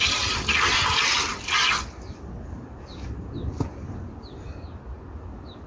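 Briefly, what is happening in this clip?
A cow being milked by hand: rhythmic squirts of milk hitting milk in a plastic bucket.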